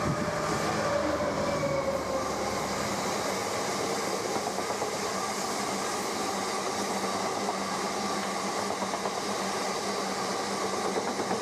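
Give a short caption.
A Class 66 diesel locomotive passes at speed hauling a long freight train of box wagons.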